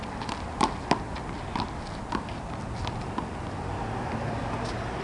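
Handball rally: a rubber handball smacked by hand, hitting the wall and bouncing on the asphalt court in a quick, uneven series of sharp slaps that stops about three and a half seconds in. A steady low hum runs underneath.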